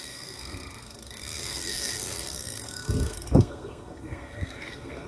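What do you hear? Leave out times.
Small Daiwa size-700 spinning fishing reel being cranked by hand: a faint, smooth whir of the rotor and gears.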